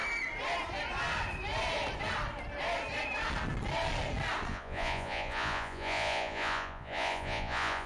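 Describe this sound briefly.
A large protesting crowd chanting and shouting slogans together, loud and rhythmic.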